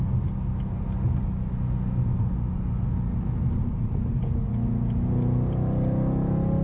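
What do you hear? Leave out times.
BMW E92 M3's S65 4.0-litre V8, muffler-deleted, under way: a steady low drone.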